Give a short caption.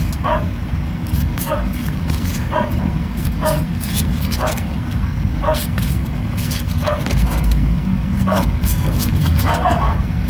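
Photocards being handled and flicked through by hand, with light sharp clicks.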